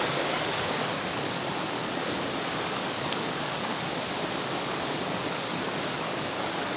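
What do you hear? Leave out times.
Rain-swollen hillside stream rushing and splashing down a rocky channel, a steady rushing of fast water.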